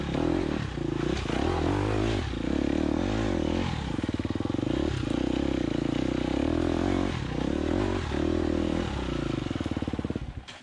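Enduro dirt bike engine under load on a trail, its revs rising and falling over and over with the throttle. The engine sound stops abruptly near the end.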